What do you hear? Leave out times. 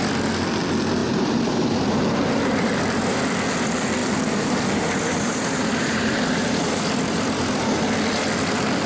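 Racing go-kart engines running at speed, a steady loud buzz with a slight wavering in pitch and no let-up.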